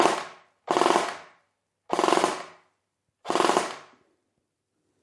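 Ares/Star SA80 airsoft electric rifle firing four short fully automatic bursts about a second apart, its freshly reassembled gearbox cycling rapidly in each burst.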